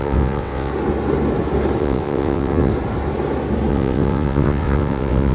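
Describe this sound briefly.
2018 Bard 2.5-ton wall-hung heat pump starting up in heat mode.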